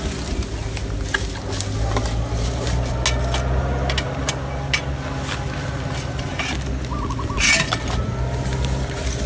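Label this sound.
breaking branches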